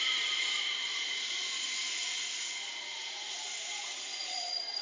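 JR West 227 series electric train running away along the track and fading: a hissing rolling noise with a thin high whine that slowly falls in pitch.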